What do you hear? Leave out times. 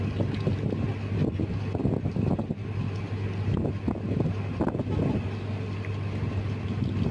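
Ducks and chickens feeding, with irregular short clicks and rustles as bills peck and dabble at food on a plastic tarp and in metal bowls, over a steady low hum.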